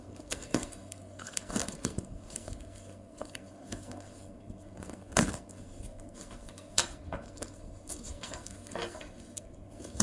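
Scissors cutting the packing tape on a cardboard box, then the taped flaps being pulled open: scattered sharp clicks and knocks among cardboard and tape rustling.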